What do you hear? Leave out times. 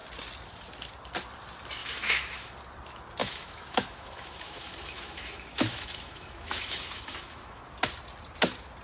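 Machete chopping mango tree branches: irregular sharp blade strikes on the wood, some in quick runs, with leafy branches rustling and shaking in between.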